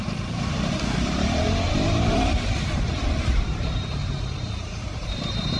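KTM 200 Duke's single-cylinder engine running under way in town traffic, with tyre hiss on the wet road; the engine note rises briefly about one and a half seconds in. A thin high tone sounds over the last couple of seconds.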